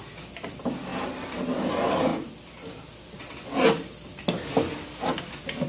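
Stainless-steel pump motor and a wrench handled on a wooden workbench: a scraping rub about a second in, then a knock near the middle and a run of short metal clinks.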